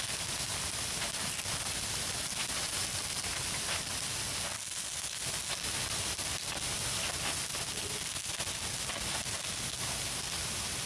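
Takoyaki batter sizzling in the wells of a Nichinen takoyaki plate, with scattered sharp clicks and scrapes from bamboo skewers turning the balls. The sizzle swells for about a second around four and a half seconds in.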